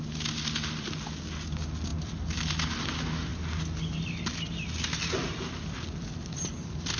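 Dry red dirt blocks crumbling in the hands, the powdery soil rustling and pouring down in several surges, over a low steady hum.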